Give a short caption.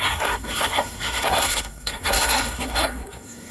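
A spatula scraping against the bottom of a small metal pan as it works under a thin pancake of batter to loosen it.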